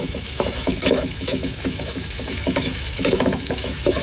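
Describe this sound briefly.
Sliced onions and ginger sizzling in hot oil in a pan, with a steady hiss.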